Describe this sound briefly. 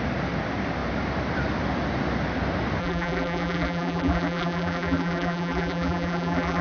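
Rough sea surf breaking and washing up a flat sandy beach: a steady rush of waves.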